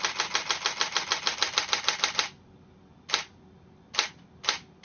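Nikon D750 DSLR shutter firing in a fast continuous burst, about six or seven shots a second, for about two and a half seconds. Then, with the buffer full, it pauses and fires single shots about half a second apart as images are written to the memory card.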